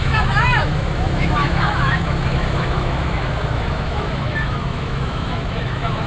Yonghe St., West Dist., Chiayi City - Walking through the traditional market
Walking through the traditional market, Traffic sound, Many motorcycles
18 April 2017, 09:15